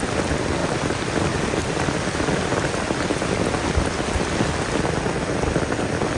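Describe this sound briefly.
Heavy rain falling steadily on leaves, grass and puddles.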